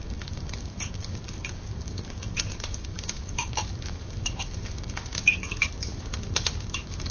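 Light, scattered clinks and taps of dishes, cutlery and glassware being handled, with a couple of short ringing pings.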